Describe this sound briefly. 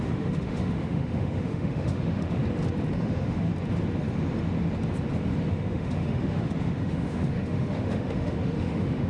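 Airbus A319 cabin noise on final approach, heard over the wing: the engines and rushing air make a steady, loud rumble, with a faint steady hum above it.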